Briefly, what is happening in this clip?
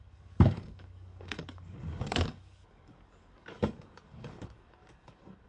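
Knocks and thumps of suitcases being handled and loaded into a car boot.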